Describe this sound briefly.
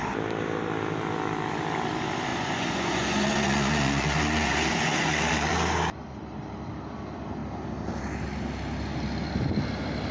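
Heavy diesel trucks driving past at close range, engine drone over tyre and road noise. In the first stretch one truck's engine note climbs as it accelerates.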